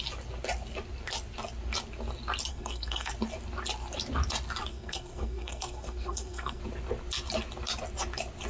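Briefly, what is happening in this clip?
Chewing and mouth sounds of someone eating chicken biryani by hand: an irregular stream of sharp little clicks and smacks.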